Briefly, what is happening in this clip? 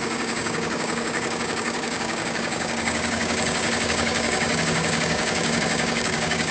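Ricoma RCM1232C two-head commercial embroidery machine stitching: a steady, rapid needle clatter over a constant mechanical hum.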